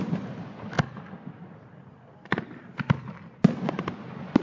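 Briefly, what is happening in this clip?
Aerial fireworks shells bursting with sharp bangs.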